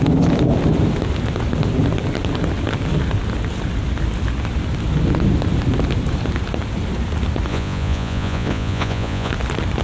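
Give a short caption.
Heavy rain falling steadily.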